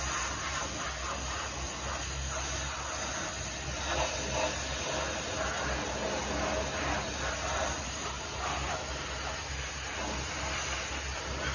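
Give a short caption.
Hot-water pressure washer (steam cleaner) jetting a tractor: a steady loud hiss of the spray on metal, with the machine's low running hum underneath.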